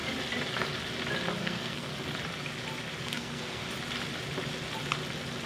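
Hot oil sizzling steadily, with small scattered pops, as battered oyster mushrooms deep-fry for vegan fried chicken.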